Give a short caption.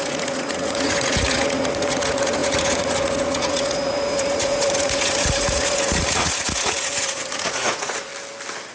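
Dyson DC14 upright vacuum cleaner running on carpet.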